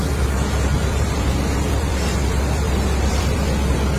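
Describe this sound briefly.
Drive-through wheel-wash jets spraying a heavy dump truck's wheels and underside, a steady hiss of water over the low, even rumble of the truck's diesel engine as it creeps through.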